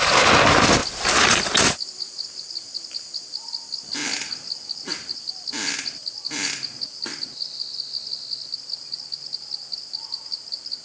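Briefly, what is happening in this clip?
Steady chorus of insects trilling with a fast pulse throughout.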